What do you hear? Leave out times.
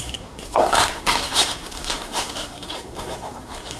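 Wheel pizza cutter rolling through a crisp, crackery flatbread crust on a wooden board: a run of crunching crackles.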